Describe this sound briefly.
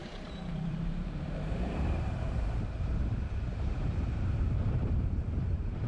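Wind buffeting a car-mounted microphone, over a low rumble of road and engine noise while driving.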